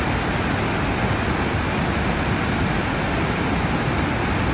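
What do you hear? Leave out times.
Barron Falls in full flood after heavy wet-season rain: a steady, unbroken roar of falling water, strongest in the low end.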